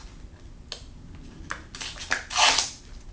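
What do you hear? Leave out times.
220-grit self-adhesive (PSA) sandpaper being unrolled from its roll and pressed flat onto an aluminium plate by hand.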